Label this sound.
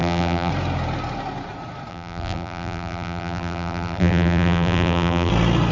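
tractor engine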